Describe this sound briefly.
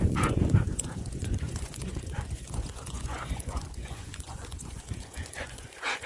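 Dogs panting close by, with scattered short clicks and crunches.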